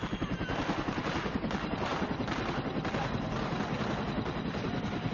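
Helicopter in flight heard from inside the cockpit: the rotor's rapid, even beat over steady engine noise, starting abruptly a fraction of half a second in.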